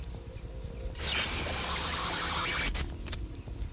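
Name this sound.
cordless drill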